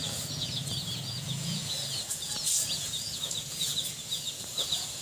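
Newly hatched chicks peeping, a constant scatter of quick, high chirps. A low rumble sits under the first two seconds, and a single sharp click comes about three seconds in.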